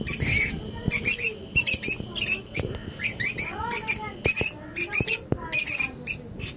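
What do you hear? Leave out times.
Lovebirds chattering.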